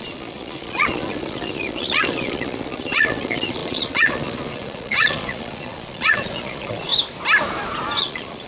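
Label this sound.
bird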